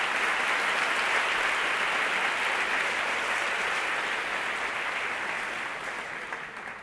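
Large audience applauding: the clapping swells up at the start, holds steady, and dies away near the end.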